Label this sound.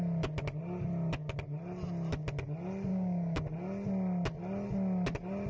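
car exhaust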